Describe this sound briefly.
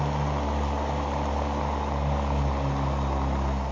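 Small outboard motor running at a steady speed, pushing the boat along.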